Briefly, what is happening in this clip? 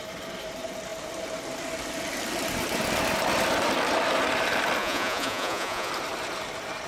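A 16mm-scale coal-fired live-steam model train running on a garden railway.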